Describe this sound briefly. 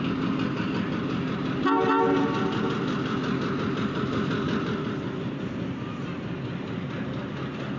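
Diesel locomotive running as its passenger train rolls slowly along the track.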